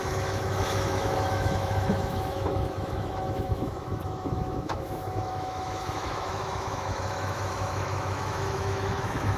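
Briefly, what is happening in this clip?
Diesel engines of sugar beet harvesting machinery running steadily.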